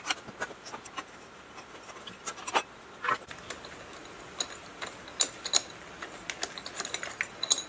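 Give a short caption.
Hand tools and rusted steel parts of a small gas generator engine clinking and knocking as it is taken apart.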